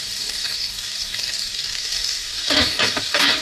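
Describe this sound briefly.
Chopped root vegetables and onions sizzling steadily in hot oil in a steel stockpot as they brown for a brown sauce base.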